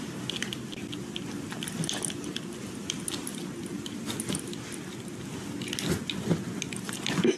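A dog moving about, its metal collar chain and tag clinking in irregular small clicks. A loud knock comes near the end.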